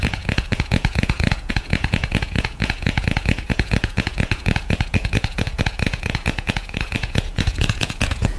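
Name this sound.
hands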